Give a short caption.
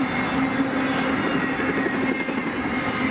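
BNSF intermodal freight train's cars rolling past at speed: a steady, loud run of steel wheels on rail with a constant low hum and faint higher ringing tones.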